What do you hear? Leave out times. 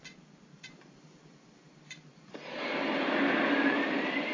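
A few faint clicks.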